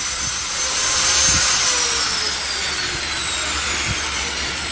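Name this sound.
angle grinder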